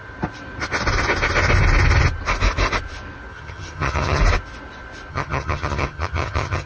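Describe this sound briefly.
Paintbrush scratching across a stretched canvas as it lays on acrylic paint, in short bursts of strokes with a few sharp taps in between.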